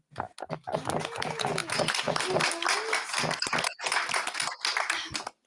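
Audience applauding: a run of clapping from many hands that starts about half a second in and stops shortly before the end.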